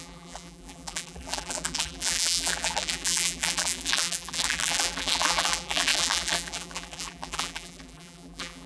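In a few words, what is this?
booster pack wrapper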